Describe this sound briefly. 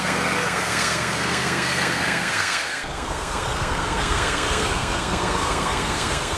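A Jeep Wrangler's engine running under load as it drives through snow.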